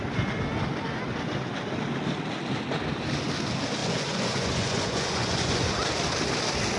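Water rushing and splashing down a steep irrigation channel: a steady hiss that grows louder and brighter about three seconds in.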